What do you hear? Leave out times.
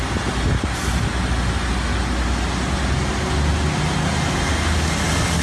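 A GWR Class 802 bi-mode intercity train pulling out of the station on its diesel engines.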